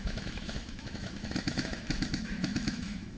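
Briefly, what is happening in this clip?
Rustling of clothing and undergrowth as a player shifts position.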